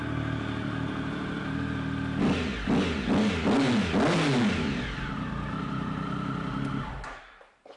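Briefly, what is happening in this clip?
2011 Triumph Speed Triple 1050's inline three-cylinder engine, fitted with an aftermarket Danmoto exhaust, idling steadily.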